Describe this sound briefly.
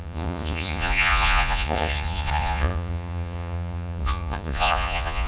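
Tea being made by hand: liquid poured in short spells from a glass teapot into a metal mug, with light clinks of glass. A steady low rumble lies underneath.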